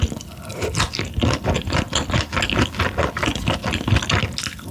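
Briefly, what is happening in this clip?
Close-miked chewing of raw Chinese herring.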